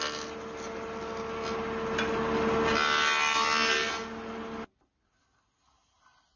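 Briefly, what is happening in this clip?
Benchtop jointer running with a steady hum while a board is pushed across its cutterhead.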